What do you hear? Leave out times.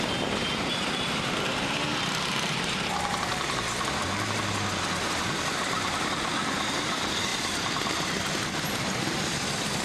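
A stream of motor scooters, classic Vespa-style scooters among them, riding past, their small engines running together in a steady drone. Single engine notes come and go and bend in pitch as individual scooters pass.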